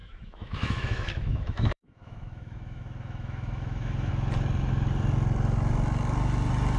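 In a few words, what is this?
motorcycle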